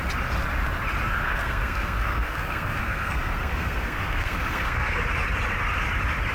City Park, Yambol, Bulgaria - flock of crows
recording a flock of crows as they approach one of their favorite sleeping spot.
29 July 2014